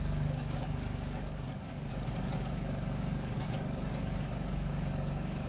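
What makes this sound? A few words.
boat engine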